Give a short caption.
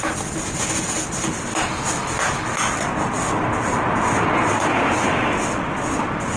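Paintbrush strokes on a wooden cabinet.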